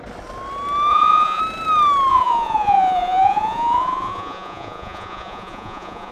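Police siren wailing. One slow sweep rises in pitch, falls, and rises again over about four seconds, then fades out.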